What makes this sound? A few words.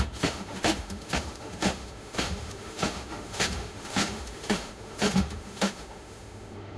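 metal scoop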